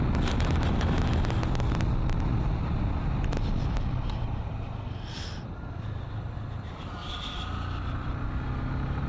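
Vehicle engine running with road and wind noise while driving; it eases off a little about halfway through and picks up again near the end.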